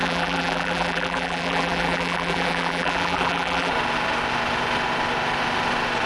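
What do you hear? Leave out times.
Belt-driven coconut-husk defibering machine for coir making, running steadily with a dense, even mechanical hum from its motor, pulleys and rollers.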